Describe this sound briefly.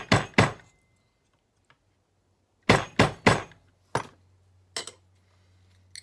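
Hammer tapping the centrifugal clutch inner of a Stihl TS350 cut-off saw onto its crankshaft, a stubborn tight fit.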